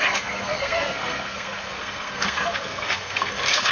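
An engine running steadily with a low hum, under people's voices calling out, with a few sharp noisy bursts about two and a half seconds in and again near the end.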